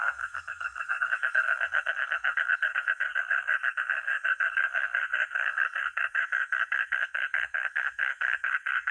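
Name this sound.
frog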